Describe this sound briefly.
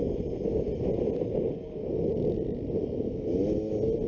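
Two-stroke Beta XTrainer dirt bike engine running under load as it is ridden, its revs rising and falling several times, over a steady rushing noise.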